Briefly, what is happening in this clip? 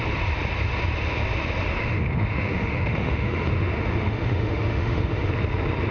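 Freefall wind rushing over a helmet-mounted camera, a loud steady rush of air.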